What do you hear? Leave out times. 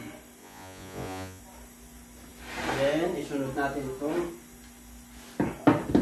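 Steel automatic-transmission parts (clutch drums and gear sets) set down and shifted on a workbench, giving scattered metal clunks and scrapes.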